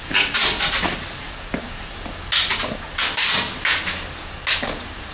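Irregular crunching footsteps on gravel: a quick cluster of steps about half a second in, then several more from about two and a half to four and a half seconds in, over a faint steady low hum.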